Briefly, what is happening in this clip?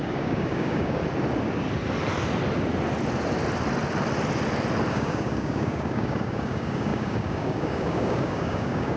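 Steady wind noise buffeting the microphone while riding a moving vehicle, with the engine and road noise underneath.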